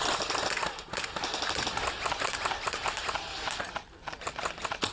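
Airsoft guns firing: irregular clicks and snaps over a background hiss, then two sharp, loud shots close together near the end.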